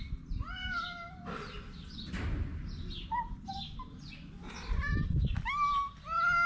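Stray cats meowing for food: a run of short meows that bend up and down in pitch, ending in one long, loud meow. About two-thirds through there are a few dull thumps.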